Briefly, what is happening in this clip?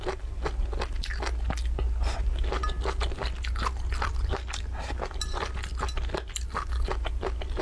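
Close-miked chewing and crunching of food, a dense run of small crisp clicks and crunches with no pauses, over a steady low hum.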